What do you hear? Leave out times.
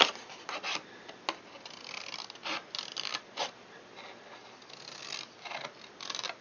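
Small craft scissors snipping slits into the edge of a scored sheet of designer series paper: a scattering of short, separate snips at irregular intervals.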